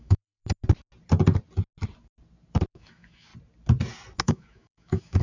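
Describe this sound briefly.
Typing on a computer keyboard: separate keystroke clicks in short, irregular runs with brief pauses between them.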